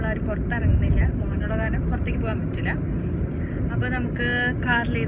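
Steady low road and engine noise inside a moving car's cabin, under a woman talking.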